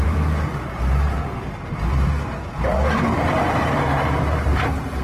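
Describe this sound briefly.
Wheel loader's diesel engine working, its pitch rising and falling over and over as it is revved and eased while the bucket pushes sand. Two sharp knocks.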